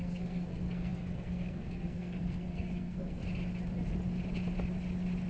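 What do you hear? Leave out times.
Engine and road noise heard from inside a moving road vehicle: a steady engine drone over a loud rumble of tyres and wind.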